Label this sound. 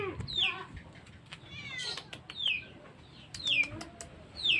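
chick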